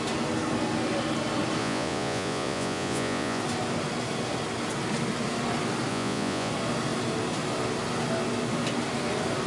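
Steady hum and rush of a kitchen ventilation fan, with a few faint clicks.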